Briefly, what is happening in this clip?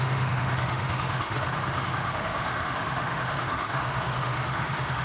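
Yamaha V Star 950's air-cooled V-twin idling steadily through its aftermarket Cobra exhaust.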